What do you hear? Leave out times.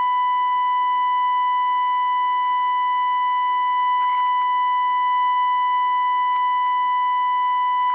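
Steady test tone from the Zenith Royal 51 transistor radio's speaker: the signal generator's modulation, demodulated by the radio during 10.7 MHz FM IF alignment. It holds one unwavering pitch at a constant level.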